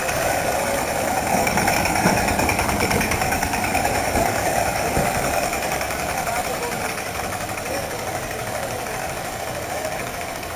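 Vehicle engine and road noise heard from on board while driving, a steady rumble with a rattle, slightly louder in the first half.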